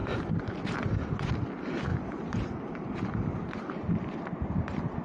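Footsteps on a wet gravel dirt track, a person walking at a steady pace of about two steps a second.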